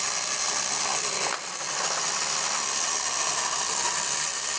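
Clockwork wind-up mechanism of an antique coffin bank running with a steady whirr as it works the skeleton hand that grabs the coin, with one sharp click about one and a half seconds in.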